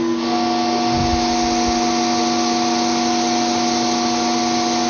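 Smoke evacuator running beside the face, a steady suction hiss with a low hum. A steady higher tone joins about half a second in and holds.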